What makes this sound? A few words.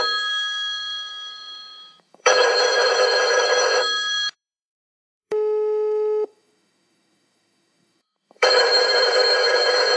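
telephone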